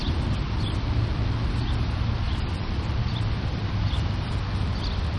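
Steady outdoor background noise with a low rumble, and faint short high chirps of birds every second or so.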